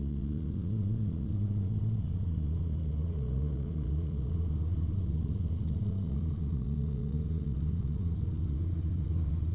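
A lawn mower engine running steadily in the background, a constant low drone that holds one pitch without revving up or down.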